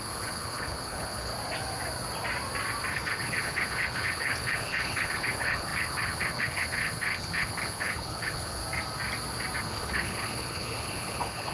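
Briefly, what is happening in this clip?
Steady chorus of insects, a continuous high buzz at two pitches, the higher one pulsing evenly. Over it birds call.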